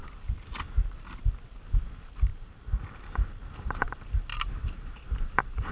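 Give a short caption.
Steel crampon points clacking and scraping on granite as a climber scrambles over rock, in irregular sharp clicks, with dull bumps underneath.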